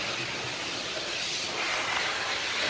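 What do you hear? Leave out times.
Steady rushing hiss from a self-service dog-wash station.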